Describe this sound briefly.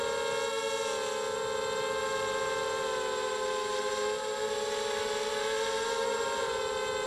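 Brushless motors and propellers of a 250-size FPV mini quadcopter whining steadily, the pitch rising and falling as throttle is added and reduced.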